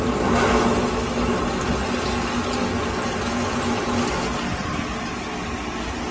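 Water gushing out of a cleared drain pipe and splashing down into the drain pit, with a steady hum underneath. The free flow is the sign that the drain-cleaning cable has opened the blockage.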